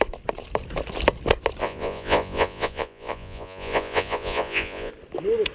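A rapid, irregular string of sharp cracks and clatter from a squad moving under fire in training: simulation-round rifle shots mixed with footsteps and the rattle of gear, several sharp hits a second, with a short shout near the end.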